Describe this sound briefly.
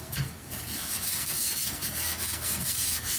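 Paper towel wiping the plastic base of a CRT monitor stand: a faint rubbing swish in uneven strokes.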